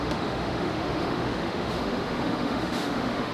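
Steady, even background noise of the workshop, a constant hum and hiss with no distinct knocks or clicks.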